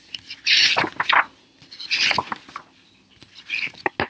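Paper rustling in three short bursts as the pages of a picture book are turned, followed near the end by two sharp clicks close together.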